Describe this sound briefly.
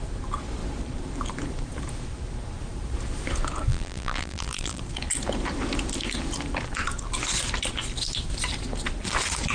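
Close-miked mouth sounds of a person eating a chewy fruit jelly candy: wet chewing and biting with many sharp, irregular clicks and lip smacks.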